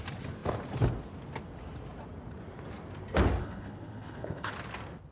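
Car door handles and latches clicking as the occupants get out of the car, then a car door shutting with a heavy thud nearly three and a half seconds in.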